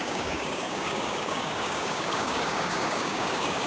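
Shallow stream flowing fast over flat rock, a steady wash of running water.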